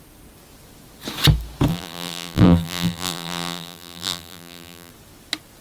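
Packaging being handled during an unboxing: a few knocks, the loudest about two and a half seconds in, with rustling of box and wrapping, then a couple of light clicks.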